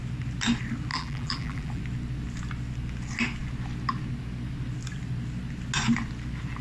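About half a dozen short, light clicks and taps, spread irregularly over a faint steady low hum.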